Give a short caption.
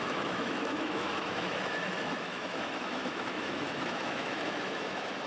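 OO gauge model Britannia locomotives and their coaches running on the layout: electric motors whirring and wheels clicking over the rail joints.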